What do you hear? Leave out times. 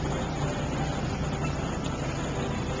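Motorboat engine running steadily at low speed: a constant low hum under a haze of running noise.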